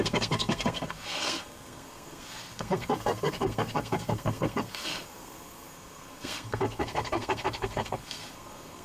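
A coin scratching the coating off a paper scratch-off lottery ticket, in three bouts of quick back-and-forth strokes, the middle one the longest.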